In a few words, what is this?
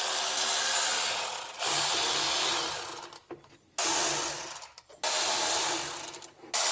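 cordless ratchet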